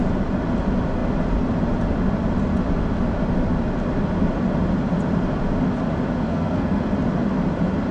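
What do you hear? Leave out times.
Car cabin noise while driving: a steady low rumble of engine and road.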